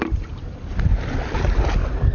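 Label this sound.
wind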